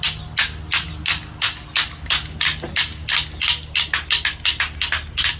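Split-stick clapper rattles being shaken, a quick run of sharp wooden clacks at about three to four a second.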